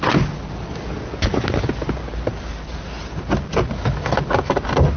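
Plastic steering column shroud being worked loose by hand: scattered sharp clicks and knocks, more frequent in the second half, as the clamshell halves come apart.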